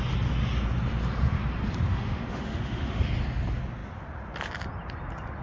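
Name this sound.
car engine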